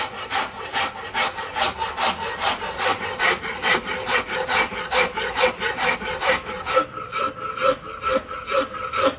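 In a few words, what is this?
rasp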